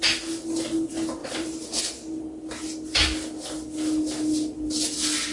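A rolling pin rolling dough thin on a floured wooden board: soft repeated rolling strokes, with one knock of the pin on the board about two and a half seconds in. A steady faint hum runs underneath.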